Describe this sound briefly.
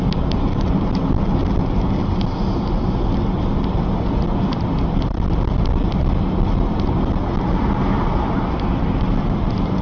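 Steady engine, tyre and road rumble of a car driving, heard from inside the cabin, with wind noise on the microphone.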